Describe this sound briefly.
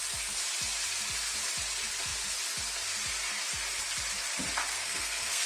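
Marinated chicken pieces deep-sizzling in smoking-hot oil in a thin wok: a steady, dense frying hiss.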